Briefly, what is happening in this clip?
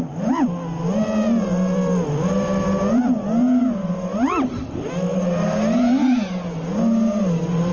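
FPV racing quadcopter's brushless motors and propellers whining, the pitch rising and falling as the throttle changes.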